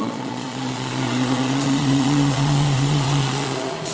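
Film-clip soundtrack playing from a classroom display's speakers: a steady low drone on two held pitches that sets in about a second in and falls away near the end.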